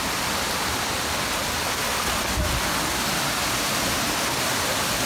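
Stream water rushing steadily over rocks. A single dull thump comes about halfway through.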